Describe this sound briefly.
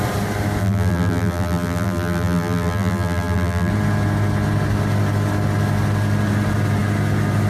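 8 HP Yamaha two-stroke outboard running steadily with the skiff under way, at about half throttle.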